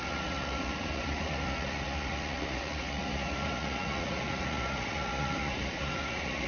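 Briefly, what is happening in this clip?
iLife V3s Max robot vacuum running on a hard floor: a steady motor-and-fan hum with a couple of thin whining tones that drop in and out.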